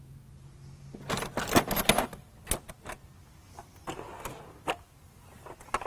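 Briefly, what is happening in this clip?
Metal tools and hardware clinking and rattling.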